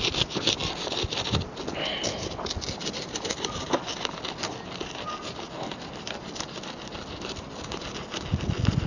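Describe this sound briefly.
Burning charcoal crackling and ticking inside a hollowed tree stump being fire-chiselled, a steady run of many small sharp pops.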